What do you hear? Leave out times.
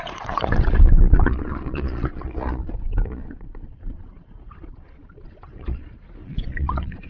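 Water splashing and sloshing against the side of a small boat as a fish is held in the water and released. The splashing and gurgling are loudest.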